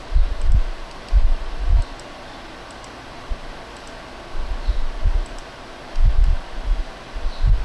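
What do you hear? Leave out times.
Computer mouse clicking again and again at irregular intervals, each click heard as a short dull thump, while frames are picked one by one.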